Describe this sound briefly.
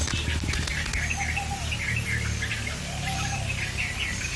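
Small birds chirping in the background.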